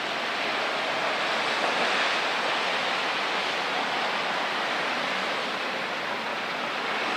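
Thunderstorm rain falling steadily, an even, unbroken hiss.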